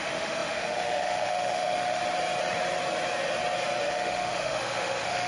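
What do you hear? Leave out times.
Handheld hair dryer blowing steadily, with a steady whine over its rush of air.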